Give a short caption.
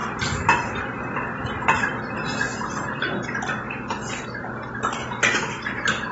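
Light metal clinks of spoons against stainless-steel bowls, scattered and irregularly spaced, over a faint steady room hum.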